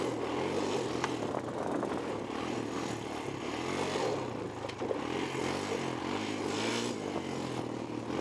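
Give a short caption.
Honda 250EX ATV's single-cylinder four-stroke engine running under way, its revs rising and falling, over a steady rush of wind and gravel noise.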